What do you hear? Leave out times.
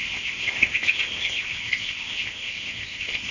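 Chickens clucking, over a steady high-pitched drone.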